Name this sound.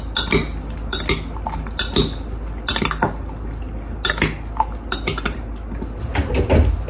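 cutlery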